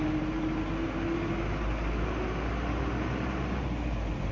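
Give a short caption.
Cabin noise of a 1996 Mitsubishi 120 PS diesel bus on the move, with the engine running under road noise.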